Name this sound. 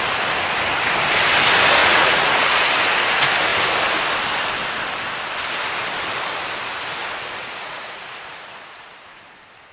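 sea waves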